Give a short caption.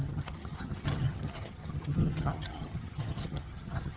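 Footsteps of a person walking on a grassy dirt track, uneven low thumps with small clicks of grass and grit underfoot.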